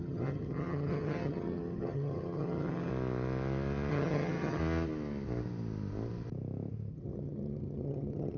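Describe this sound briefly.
Yamaha R15M's single-cylinder engine through a loud aftermarket full exhaust, accelerating through the gears.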